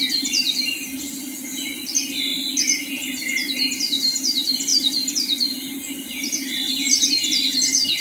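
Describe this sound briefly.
Birds chirping in a pre-dawn chorus: many quick, high, downward-slurred notes overlapping one another, over a steady low hum.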